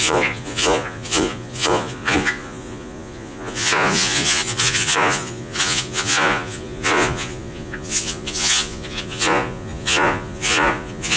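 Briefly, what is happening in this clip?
Chef's knife chopping garlic, jalapeño and onion on a plastic cutting board.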